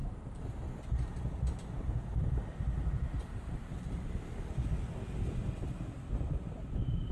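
Wind buffeting the microphone in uneven gusts of low rumble over a steady rushing noise.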